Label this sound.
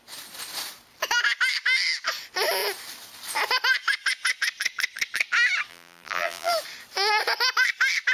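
baby laughter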